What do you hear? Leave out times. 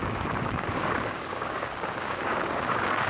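Steady road and wind noise of a moving vehicle.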